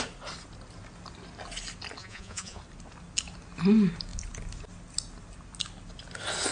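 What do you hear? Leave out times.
Close-up eating sounds of soft tropical fruit.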